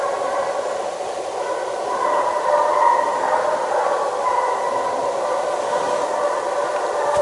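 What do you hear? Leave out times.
Russian hounds giving tongue in full cry on a hare's trail, their baying blending into one continuous pitched chorus that swells and fades.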